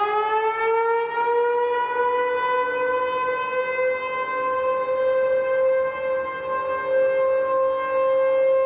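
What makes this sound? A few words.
siren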